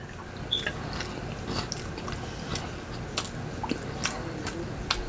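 Close-up chewing and biting of a turkey wing flat: scattered mouth clicks, about a dozen over several seconds.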